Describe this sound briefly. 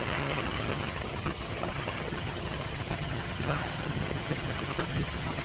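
Steady rain falling on dense foliage, an even hiss, with a few faint scattered taps and rustles.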